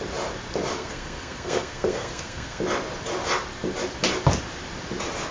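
Expo dry-erase marker writing on a whiteboard: a string of short, faint pen strokes at uneven intervals.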